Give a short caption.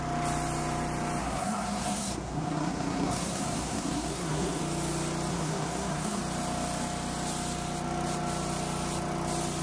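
Compressed-air spray gun hissing as it sprays coating, with the trigger released for short breaks several times.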